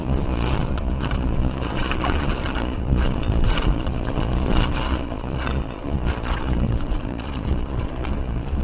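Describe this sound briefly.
Wind buffeting an action camera's microphone as a mountain bike rides down a rocky trail, with frequent rattles and knocks from the bike over the rough ground.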